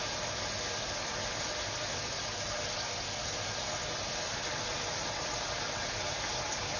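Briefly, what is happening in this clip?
Handheld shower head spraying cold water into the plastic wash tub of a portable twin-tub washing machine, filling it for a rinse. A steady hiss of running water that starts suddenly.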